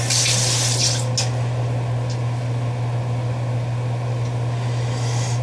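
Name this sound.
straight razor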